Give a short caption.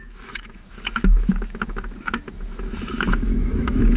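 A few clicks and rattles while the scooter stands still.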